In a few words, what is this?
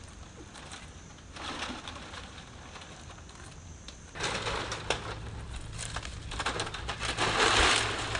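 palm fronds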